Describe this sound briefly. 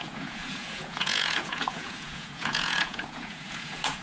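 Audi 2.0 TFSI (EA888) engine turned over by hand at the crankshaft with a socket and ratchet, the timing chain and sprockets going round.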